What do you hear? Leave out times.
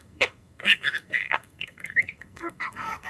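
Budgerigar chattering in short bursts of chirps, squawks and clicks with brief pauses between them.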